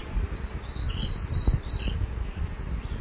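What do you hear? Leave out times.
Honeybees buzzing in flight.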